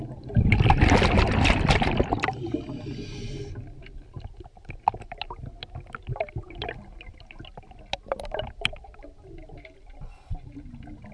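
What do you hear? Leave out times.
Scuba diver's exhaled breath bubbling out of the regulator underwater.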